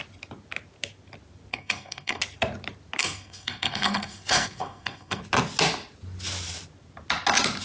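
Hard plastic clicks and knocks as the two halves of a 3D-printed remote-control case are handled and pressed together: an irregular run of sharp taps, the loudest about four and a half seconds in.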